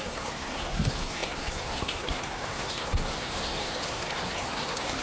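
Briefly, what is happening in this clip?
Water trickling and dripping steadily in a small rock garden fountain, with a few short low thumps.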